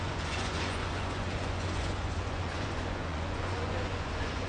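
Steady low rumble of jet engines at an airport, holding an even level without rising or falling.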